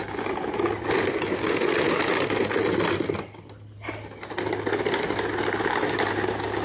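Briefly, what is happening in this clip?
A toy truck rattling and scraping as it is dragged on a string over dirt ground.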